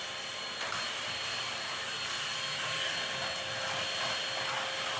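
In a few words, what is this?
vacuum cleaner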